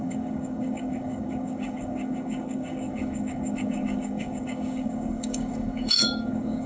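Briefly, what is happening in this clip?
Watercolour round brush working paint out of a half pan and stroking it across watercolour paper: faint, soft scratching over a steady low hum.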